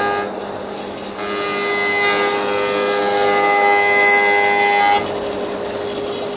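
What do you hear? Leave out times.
Rikon 25-010H jointer-planer's cutterhead cutting a pine board, pass after pass.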